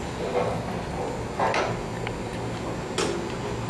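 Parker-Majestic internal grinder's table drive started with its reciprocating eccentric set off centre: a steady low hum, with two sharp knocks about a second and a half apart and a lighter tick between them.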